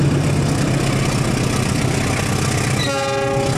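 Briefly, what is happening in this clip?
A KAI CC206 diesel-electric locomotive runs past.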